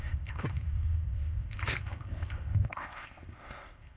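Wind buffeting the microphone as a low rumble that drops away about three seconds in, with a few light steps and splashes as someone wades barefoot through a shallow, stony creek.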